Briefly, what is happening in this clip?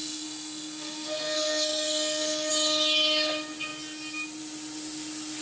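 Home-built CNC router spindle running steadily as an end mill cuts slots in hardwood form ply, with a hissing air blast clearing the chips and cutting noise that rises and falls.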